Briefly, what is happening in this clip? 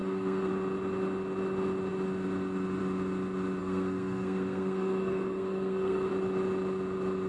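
Electric motor and propeller of an FPV model aircraft running at steady cruise power, heard through the onboard camera: a constant droning hum with a higher whine above it.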